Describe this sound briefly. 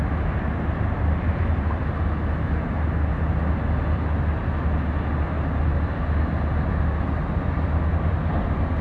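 Steady background roar of distant road and port traffic heard from high above.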